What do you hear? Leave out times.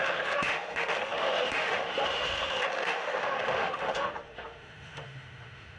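Small dirt-track race car heard from inside its cab, running loudly with sharp rattles and knocks from the body and frame.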